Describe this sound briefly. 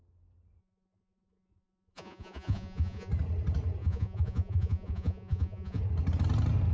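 A few faint clicks.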